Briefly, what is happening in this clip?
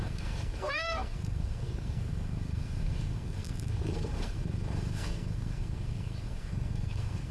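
Black domestic cat purring steadily and close up.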